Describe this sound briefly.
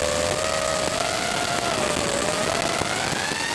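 Brushless motors and 5-inch propellers of an FPV racing quadcopter whining over a steady radio hiss, as heard in the analog video link's audio.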